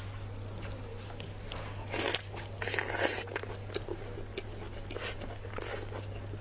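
Close-miked wet, sticky eating sounds: sauce-covered braised beef ribs pulled apart with plastic-gloved hands and chewed, with scattered clicks and smacks. A steady low hum runs underneath.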